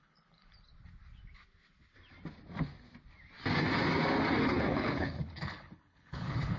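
Square-stern aluminum canoe hull scraping over grass and mud as it is shoved off the bank, a long loud rasping scrape starting about three and a half seconds in and a second one starting near the end, after a few light knocks.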